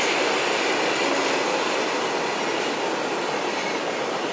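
Passenger train carriages rolling across a steel girder bridge: a steady noise of wheels on rails, easing slightly as they pass.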